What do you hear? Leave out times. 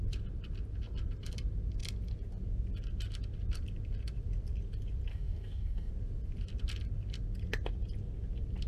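Tabby cat eating dry kibble: irregular, small crunching clicks as it chews.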